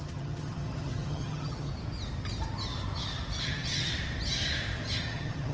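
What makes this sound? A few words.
monkey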